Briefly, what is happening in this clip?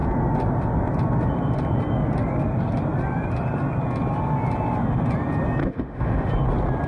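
Aerial fireworks shells going off in a display: repeated sharp bangs over a continuous low rumble of distant bursts.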